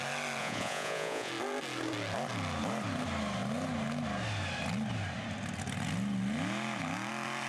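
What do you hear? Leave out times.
Mega truck's engine revving hard and easing off again and again as it is driven through a dirt obstacle course.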